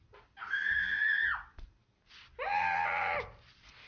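A child's voice singing two long, high-pitched wordless notes, about a second each, the first higher than the second.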